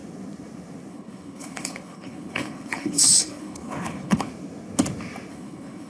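Computer keyboard keystrokes: about a dozen scattered taps starting about one and a half seconds in, with one louder keypress in the middle, over a faint low hum.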